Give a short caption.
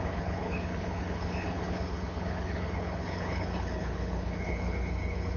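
Caltrain diesel locomotive idling close by: a steady low engine hum. A thin high whine wavers slowly up and down in pitch above it, with a few short high squeaks.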